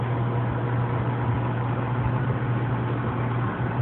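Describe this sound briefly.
Steady low hum and hiss of running aquarium equipment.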